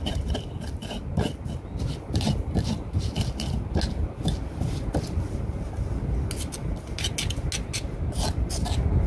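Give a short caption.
Stone pestle crushing and grinding chopped ingredients in a shallow stone mortar: irregular scraping, with sharp knocks of stone on stone.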